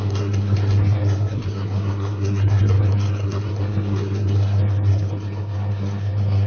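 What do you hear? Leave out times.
Dough kneading machine running.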